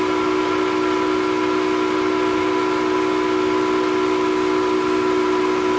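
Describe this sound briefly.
Towing motorboat's engine running steadily at speed, a constant pitched drone.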